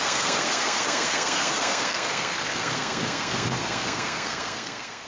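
Steady rain falling, with a brief low rumble about three seconds in. The rain fades toward the end.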